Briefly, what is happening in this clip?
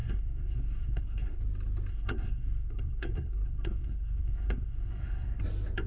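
A steady low mechanical hum runs throughout, with scattered sharp clicks of a small screwdriver working at the terminals of a vacuum toilet's control unit.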